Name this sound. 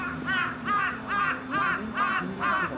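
crow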